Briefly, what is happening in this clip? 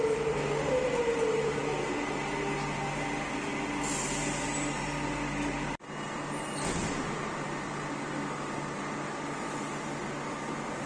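Madrid Metro Line 6 electric train pulling into an underground station: steady running noise from wheels and motors, with a falling electric whine as it brakes.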